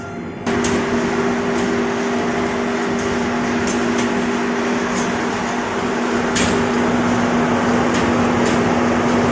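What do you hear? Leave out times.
CNC plasma cutting machine with its Huayuan LGK-200 IGBT air plasma power source running.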